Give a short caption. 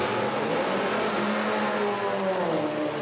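Engines of several demolition derby cars revving at once, their pitch falling and rising as the drivers work the throttles.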